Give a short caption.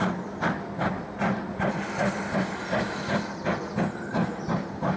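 GWR 4500 class 'Small Prairie' tank locomotive no. 4566 pulling away with a train, chuffing.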